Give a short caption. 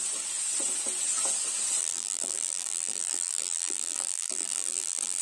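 Chopped vegetables and onion-tomato masala sizzling in oil in a pan.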